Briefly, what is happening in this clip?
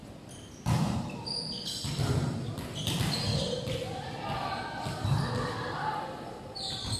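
A volleyball being struck by players' hands during a rally: several sharp smacks echoing in a large sports hall.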